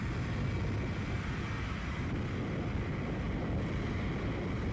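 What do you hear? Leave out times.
An airport runway broom truck running steadily, its engine rumbling under the hiss of the spinning rotary broom sweeping snow off the pavement.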